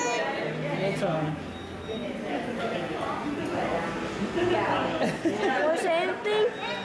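Indistinct children's voices and chatter fill a busy restaurant dining room.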